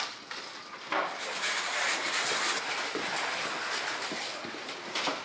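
Bamboo cormorant baskets and their slatted wooden lids being handled. Sharp wooden knocks come at the start, about half a second in and near the end, with a long rushing, rubbing noise in between.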